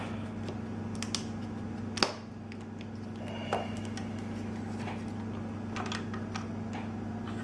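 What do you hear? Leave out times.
Hard plastic clicks and knocks from handling the housing and backing plate of an LTL Acorn 5210A trail camera: a dozen or so scattered taps.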